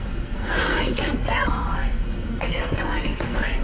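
A woman whispering a few words, too faint to make out, over a low steady hum.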